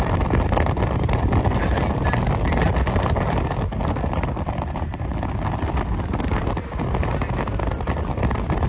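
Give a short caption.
Steady rush of wind buffeting a phone microphone over the road noise of a moving vehicle, heavy in the low end.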